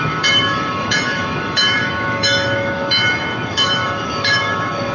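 Japanese railway level-crossing alarm ringing its repeated 'kan-kan' bell, one clear ringing strike about every two-thirds of a second; it stops near the end.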